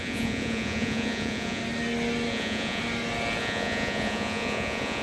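Large engine running loudly and steadily at one pitch: a deep drone with a few higher tones that waver slightly over it.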